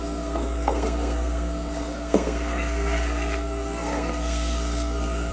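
A wooden spoon stirring dry flour in a ceramic bowl, with faint scraping and a few light taps against the bowl, the clearest about two seconds in. A steady electrical hum runs underneath.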